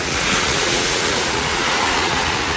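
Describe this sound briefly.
Pacific Ocean surf: waves breaking and washing up a sand beach, rising and falling in three long swells, with wind buffeting the microphone.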